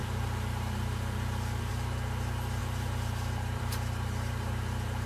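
Jeep Wrangler engine idling steadily with a low hum, running the on-board air system while a low tire is filled through an air chuck; a steady hiss sits over the hum. A single click about four seconds in.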